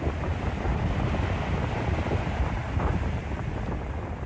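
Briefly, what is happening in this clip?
Wind buffeting the microphone over the wash of sea waves, a dense steady rumble with no clear engine note standing out.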